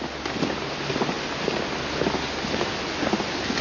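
Steady rush of a river, heard but not yet seen, with footsteps on a tarmac lane about twice a second.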